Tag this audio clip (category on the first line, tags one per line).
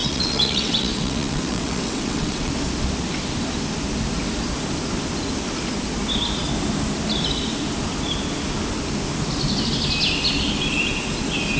Soundscapes > Nature
Dendrophone
weather-data
alice-holt-forest
phenological-recording
data-to-sound
nature
sound-installation
modified-soundscape
raspberry-pi
field-recording
soundscape
artistic-intervention
natural-soundscape